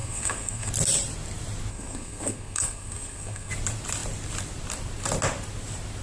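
A few faint, irregular clicks and light knocks, the loudest about a second in, from a Phillips screwdriver and hand working the small hinge screws of a laptop.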